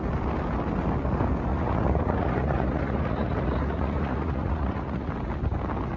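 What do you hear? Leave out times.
Steady wind buffeting the microphone on the open front deck of a moving ferry, over the rush of water and the boat's engines.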